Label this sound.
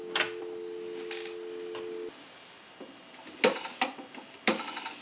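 payphone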